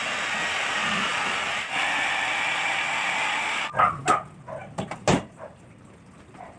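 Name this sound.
polisher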